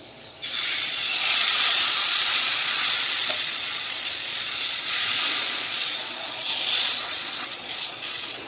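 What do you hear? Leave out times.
Thin crêpe batter sizzling on a hot oiled iron frying pan as it is poured and spread with a ladle.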